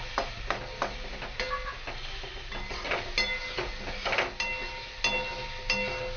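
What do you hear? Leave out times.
A tomato masala sizzling in oil in an aluminium kadai, stirred and scraped with a metal spoon. The spoon clicks against the pan many times, and some strikes set the pan ringing briefly.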